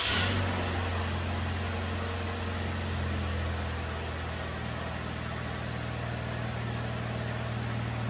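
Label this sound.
car engine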